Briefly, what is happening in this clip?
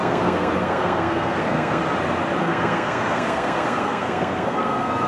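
Caterpillar hydraulic excavators' diesel engines running under load, a steady dense rumble.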